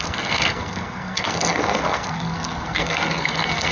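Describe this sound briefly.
Child's bicycle with training wheels rolling slowly on asphalt: irregular ticking and rattling from the bike, with a couple of sharper clicks.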